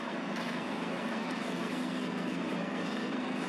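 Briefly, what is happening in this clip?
Steady background hum and hiss.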